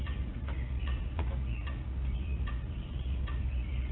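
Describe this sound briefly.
A raccoon crunching dry pet food from a plate, a run of irregular sharp clicks and crunches, over a steady low electrical hum from the security camera's microphone.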